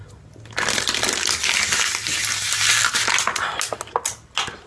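Thin disposable plastic water bottle crinkling and crumpling as it collapses while the water is sucked out in one go: about two seconds of dense crackling, then a few separate sharp crackles.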